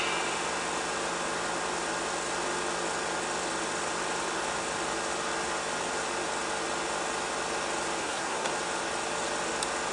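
Steady hum and hiss of a 16mm film projection running on after the last title, with blank leader going through the projector; two faint clicks near the end.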